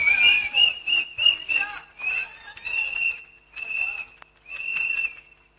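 High-pitched whistling at one steady pitch: a quick run of short notes, then three longer held notes, as appreciation after a performance.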